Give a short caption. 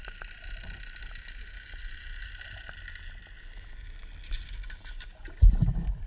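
Underwater sound picked up by a GoPro in its waterproof housing held in lake water: muffled sloshing and rumbling.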